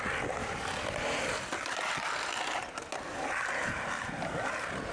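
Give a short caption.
Skateboard wheels rolling on a concrete bowl, the rolling noise swelling and fading as the skater carves the walls, with a few sharp clacks of the board.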